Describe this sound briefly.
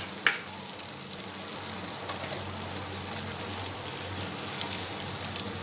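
Sweet cheela batter of wheat flour and jaggery sizzling steadily on a hot nonstick tawa.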